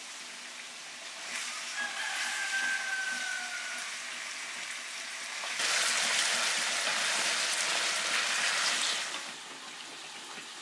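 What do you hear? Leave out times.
Chicken frying in a large pot with a steady sizzle and stirring.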